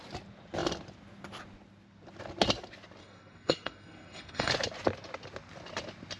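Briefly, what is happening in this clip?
Hand tools clinking and knocking against the metal parts of a pickup truck's front suspension: scattered sharp clinks.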